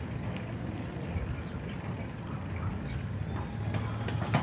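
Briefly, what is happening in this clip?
A bicycle being ridden along a paved street: steady road and wind rumble with a few light clicks and rattles.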